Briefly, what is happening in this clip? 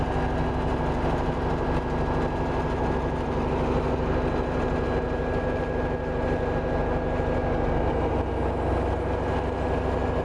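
Large biogas generator set's inline multi-cylinder engine running steadily, a loud, even drone with a constant hum.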